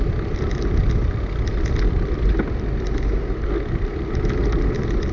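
Low steady rumble of a bicycle rolling over rough road, with small scattered ticks and rattles, as picked up through the bike-mounted camera's microphone.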